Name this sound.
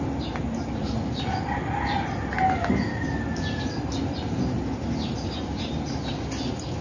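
rooster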